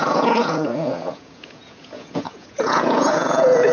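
Chihuahua growling in two long bouts with a pause between, the second with a steady whining note held in it.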